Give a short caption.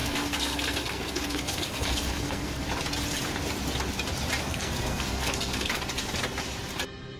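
Heavy wind-driven rain pouring down.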